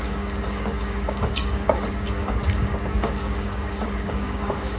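Hand-eating sounds: fingers mixing rice and curry on stainless steel plates, giving scattered light clicks and taps, over a steady low hum.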